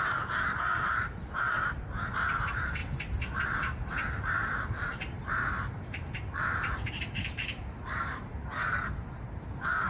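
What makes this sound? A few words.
crow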